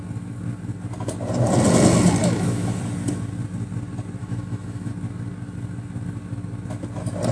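Singer electric sewing machine stitching pleats into fabric, its motor humming steadily and speeding up in louder spurts about a second in and again near the end.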